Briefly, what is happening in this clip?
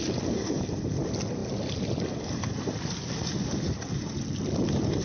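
Wind buffeting the microphone over splashing, choppy water as a swimmer kicks along pushing an inflatable air mattress.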